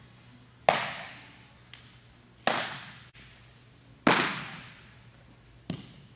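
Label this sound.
baseball glove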